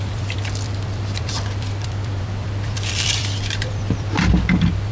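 Light clicks and rustles of monofilament fishing line being handled at a workbench, with a brief hiss as the line is drawn out a little after three seconds. Near the end comes a knock of something set down on the bench top, all over a steady low hum.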